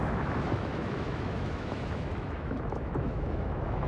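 Volcanic vent in eruption, blasting out ash: a steady low rumble with scattered sharp pops.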